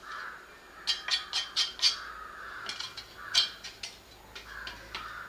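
Crows cawing repeatedly, with a run of about five sharp knocks about half a second in and a few single knocks later.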